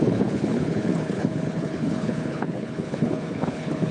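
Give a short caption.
Small outboard motor running at a steady speed, pushing a wooden fishing boat along, with wind buffeting the microphone in crackling gusts.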